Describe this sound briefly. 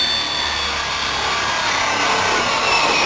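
Power saw cutting through car body sheet metal: two short cuts.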